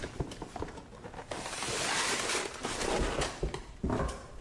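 A cardboard box being opened and its contents handled: scattered knocks and rustling, with one longer rasping noise of cardboard or packing about one and a half seconds in.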